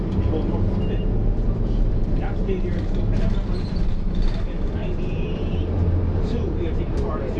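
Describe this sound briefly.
New Flyer D40LF transit bus with a Cummins ISL diesel and Allison B-400R automatic transmission running under way, heard from inside the cabin, its engine note rising and falling in steps as the bus speeds up and slows. Indistinct voices sound over the bus noise.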